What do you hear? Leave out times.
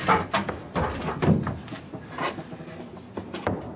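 Wooden knocks and creaks of attic boards and beams as a man moves about among them: an irregular run of thuds and clicks.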